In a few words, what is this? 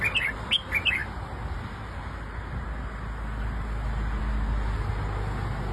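bulbul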